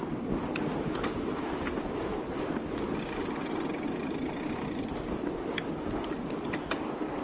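Fat bike towing a roller trail groomer over packed snow: a steady rolling rumble from the tyres and rollers, with scattered sharp clicks.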